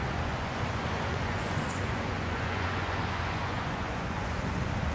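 Steady low rumble with a hiss over it, even throughout, with a faint high chirp about two seconds in.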